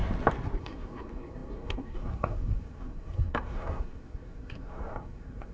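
Banana plugs on test leads being pushed into the sockets of a Labdisc datalogger's plastic housing: a handful of small, irregular clicks and taps with handling rustle, the sharpest about three and a half seconds in.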